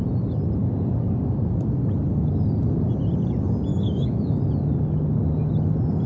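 Steady low rumbling outdoor background noise on the nest-cam microphone. Faint, high, short chirps and whistles from birds come through over it, more often after the first few seconds.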